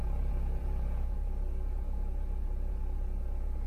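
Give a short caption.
6.5-inch subwoofer in a ported box, driven by a Boss Riot 1100M monoblock amplifier, playing a steady 33 Hz test tone at the box's tuning frequency.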